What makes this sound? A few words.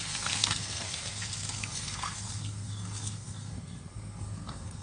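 water splashing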